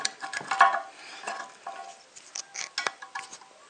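A metal tool prying at a small rusted metal nut that has been drilled through to split it, giving scattered light metallic clicks, scrapes and short clinks, the sharpest about three seconds in.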